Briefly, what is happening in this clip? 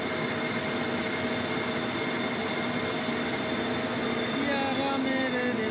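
Lathe running steadily with a brake disc spinning on its spindle while the disc is polished: an even mechanical running noise with a few constant tones over a dense hiss.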